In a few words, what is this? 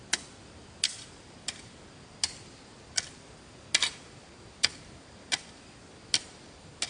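tool strikes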